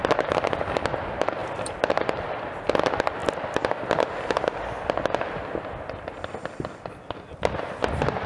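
Many fireworks going off at once: a continuous din of bangs and crackling, with sharper single bangs standing out every second or so.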